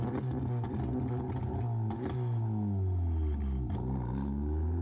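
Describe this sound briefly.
Škoda Octavia 1.8 turbo four-cylinder petrol engine revved hard through an aftermarket exhaust with its resonator removed: the revs climb and hold high, drop away with a few short throttle blips and crackling overrun pops.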